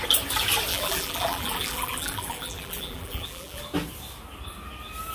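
Water sloshing and dripping as a spin mop is dipped in a plastic bucket of water and wrung out, with scattered clicks and a knock about three and a half seconds in.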